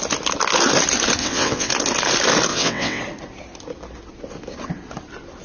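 Cellophane wrapper on a perfume box crinkling and tearing as it is peeled off by hand. Dense and loud for about three seconds, then only faint rustles.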